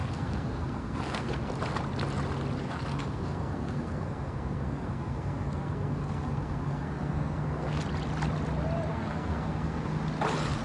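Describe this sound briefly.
Lakeside outdoor ambience: a steady hiss of wind and water with small splashes and clicks of water at the shore.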